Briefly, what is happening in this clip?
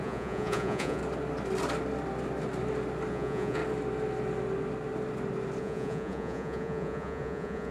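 Excavator running steadily while breaking up demolition debris.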